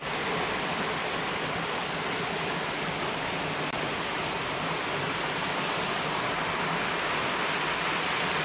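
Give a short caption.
The Braid Burn, a shallow rocky stream, rushing and splashing over stones and a small weir: a steady rushing noise.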